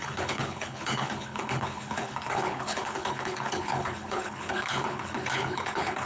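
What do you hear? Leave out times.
Thick semolina cake batter being stirred in a steel bowl, the metal utensil scraping and clinking irregularly against the bowl's sides.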